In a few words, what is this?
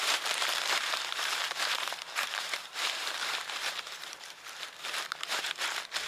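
rustling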